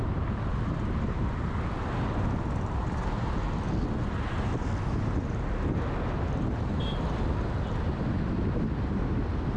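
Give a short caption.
Steady road and traffic noise from a car driving on a busy city highway, a continuous low rumble, with a few faint, short high beeps now and then.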